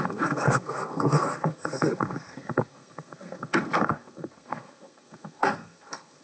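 Handling noise: rustling, scraping and scattered knocks as a handheld recording device is moved about, with cloth brushing against its microphone. Louder bursts of rustling come at irregular moments, with quieter gaps between them.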